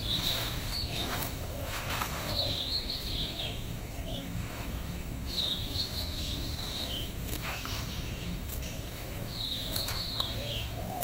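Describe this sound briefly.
A bird calling.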